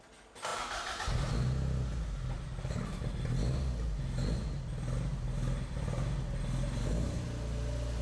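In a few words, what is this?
car engine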